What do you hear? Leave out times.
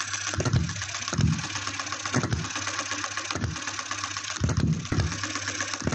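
Small model diesel stationary engine (compression ignition, mechanical injection) running.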